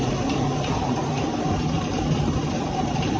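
Live-steam model Shay locomotive running steadily while hauling a heavy train, a continuous hiss and rumble of steam and gearing with a few faint clicks from the wheels on the track.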